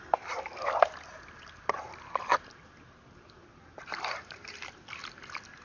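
Wooden spatula stirring raw marinated chicken pieces in a pan: wet squelching in a few separate strokes, with sharp taps of the spatula against the pan.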